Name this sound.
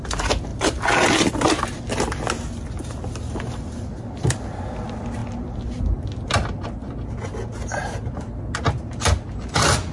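cordless driver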